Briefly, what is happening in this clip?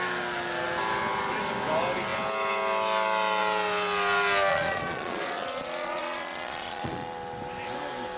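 Engine and propeller of a radio-controlled Hellcat scale model in flight.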